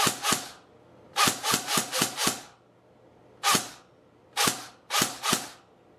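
Airsoft rifle firing pellets in quick strings and single shots, about a dozen in all, each a sharp crack: a burst of three, a string of five, then single shots and a final pair.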